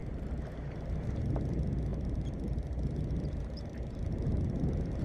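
Charter fishing boat's engine running with a steady low drone, under a rushing noise of wind and sea.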